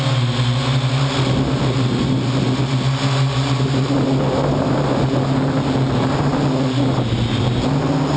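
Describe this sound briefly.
Parrot AR.Drone quadcopter's four electric motors and propellers running, picked up right next to the rotors as a loud, steady buzzing hum.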